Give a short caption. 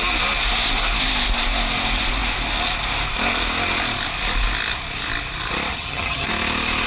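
Motocross dirt bike engine revving up and down as it is ridden hard, the pitch rising and falling with the throttle and gear changes.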